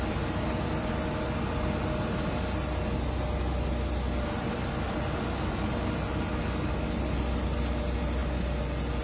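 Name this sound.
vehicle interior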